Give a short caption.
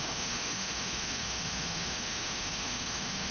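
Beef pieces and onions sizzling in oil in a large aluminium pot, a steady hiss.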